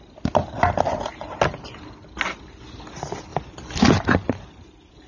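Handling noises on a tabletop: a few knocks and taps, then a louder rustling scrape about three and a half seconds in as the camera is picked up and moved.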